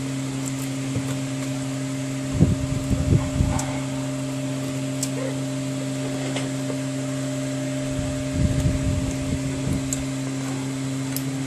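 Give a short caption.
Hot air gun running with a steady hum while the phone's display assembly is gently warmed.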